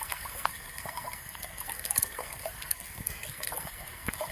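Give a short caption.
Shallow river water trickling and gurgling over weed beds, a continuous busy run of small bubbling blips.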